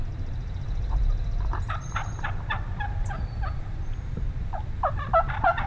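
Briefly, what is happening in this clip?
Wild turkeys yelping.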